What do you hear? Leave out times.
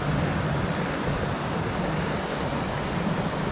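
Steady rush of a shallow mountain trout stream running over rocks.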